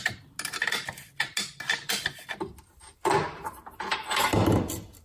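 Ratcheting wrench turning a suspension nut on a rear control arm bolt, a run of quick clicks. Near the end come a few louder metal scrapes and knocks as the nut and bolt are worked loose.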